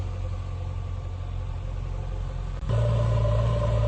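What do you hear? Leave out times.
Loud, steady engine sound with a low running drone and mid-pitched tones, changing abruptly in character a few times.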